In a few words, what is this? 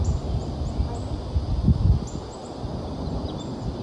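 wind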